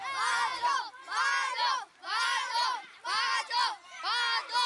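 A group of children shouting together in unison, in an even rhythm of about one shout a second.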